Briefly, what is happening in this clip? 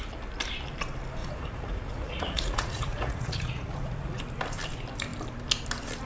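A person eating rice and curry close to the microphone: a steady run of wet chewing, smacking and squelching sounds.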